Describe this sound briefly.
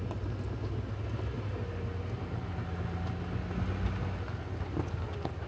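Land Rover Defender 90's engine working at low speed as it crawls up a steep dirt slope, its revs rising and easing off several times.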